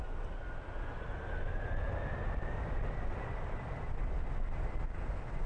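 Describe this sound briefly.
Jet airliner engines running loud and steady with a deep rumble and a high whine.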